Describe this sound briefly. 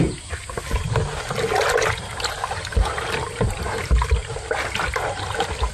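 A pig grunting softly a handful of times over a steady insect drone.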